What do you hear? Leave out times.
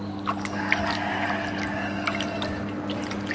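Water dripping and splashing in a steel basin as a hand cups and trickles it over a small wet monkey's head.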